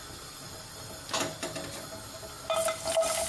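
Broccoli florets dropped into hot oil in a non-stick wok. After a quiet start and a single knock about a second in, a sudden sizzle breaks out about two and a half seconds in, with sharp clatters as the pieces land in the pan.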